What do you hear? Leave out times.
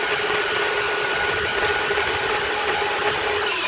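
Table saw running with a steady whine while its blade cuts through wooden board several times; each cut adds a loud hissing rasp and the whine falters as the blade goes through.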